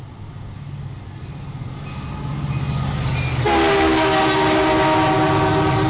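Locomotive horn sounding a chord about three and a half seconds in and held, over a low rumble from the train that grows louder as it approaches.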